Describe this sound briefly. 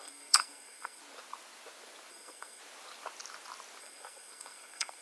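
Close chewing of a crunchy Doritos Locos taco: a steady run of small wet chews and crackles.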